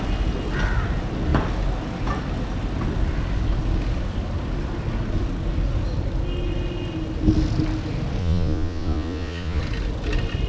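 Bicycle riding on a wet road: a steady low rumble of tyres and wind on the microphone, with street traffic around. Short high-pitched beeps sound about six and a half seconds in and again near the end.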